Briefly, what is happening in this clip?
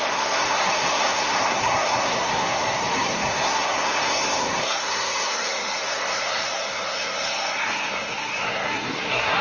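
Jet engines of an easyJet Airbus A320-family airliner running at taxi power close by.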